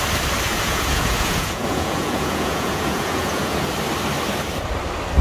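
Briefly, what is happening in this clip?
Mountain stream rushing over granite cascades and a small waterfall: a steady rush of water that changes abruptly in level a few times. A few faint sharp ticks sound over it.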